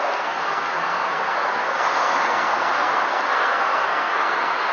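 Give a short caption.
A consist of Canadian Pacific diesel-electric locomotives, led by a GE ES44AC, running light and rolling slowly toward the listener. The engines make a steady low hum under a continuous rushing noise.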